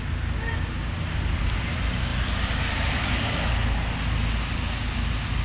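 Street traffic: cars passing close by on wet asphalt, their tyre hiss swelling and fading around the middle, over a steady low rumble.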